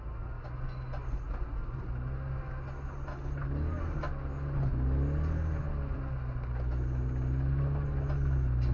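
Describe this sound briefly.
Off-road vehicle's engine labouring through deep muddy forest ruts, its revs repeatedly rising and falling as the driver works the throttle, with scattered knocks as the vehicle bumps over the ruts.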